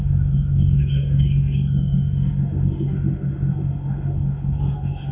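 Low engine rumble with a steady hum, swelling just after the start and easing off near the end.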